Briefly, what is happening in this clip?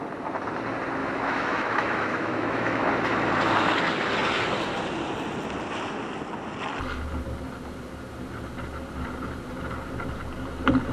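A 2020 Subaru Crosstrek with all-terrain tyres driving past on a dirt road.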